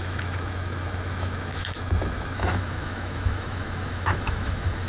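A few light clicks and rustles of Pokémon trading cards being handled, over a steady low hum.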